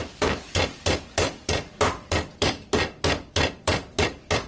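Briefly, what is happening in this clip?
Metal meat mallet pounding pork slices flat through plastic wrap on a wooden board.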